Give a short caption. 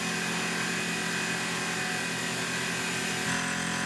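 Tormach PCNC 1100 CNC mill spindle running a Superfly face mill at 2500 rpm across the top of a metal block: a steady machining hum with a thin high whine above it.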